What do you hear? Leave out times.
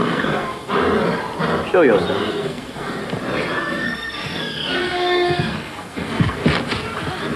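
Indistinct human voices: short wordless cries and exclamations rising and falling in pitch, at a moderate level.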